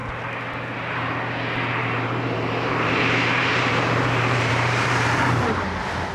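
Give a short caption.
InterCity 125 High Speed Train approaching at speed and passing beneath, its Class 43 power car's diesel engine drone growing louder as it nears.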